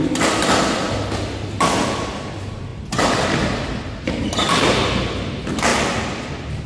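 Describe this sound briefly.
Badminton rackets hitting shuttlecocks.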